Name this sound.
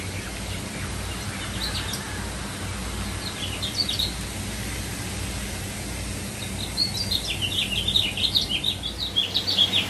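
bird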